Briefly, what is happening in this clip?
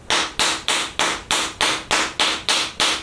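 A cloth rubbing on a steel hammer head.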